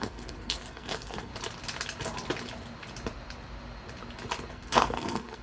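Trading cards and their plastic wrapping being handled: soft crinkling and small clicks, with a louder crackle about four and a half seconds in.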